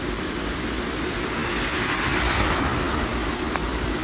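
Steady low rumble and hiss with no distinct events: wind buffeting the microphone and rain on an open-air light-rail platform, with a Cologne Stadtbahn train standing at the platform.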